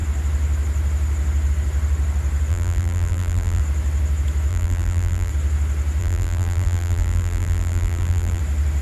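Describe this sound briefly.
A stationary diesel passenger train running at idle: a steady, unchanging low drone, with a thin steady high tone above it.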